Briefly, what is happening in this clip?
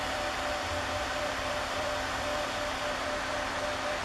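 Three cooling fans on a Peltier cooler's aluminium heatsink running steadily under load, a steady airy rush with a faint steady whine.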